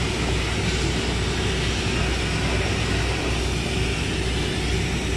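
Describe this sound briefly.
Fire engine running with a steady low drone under a constant hiss.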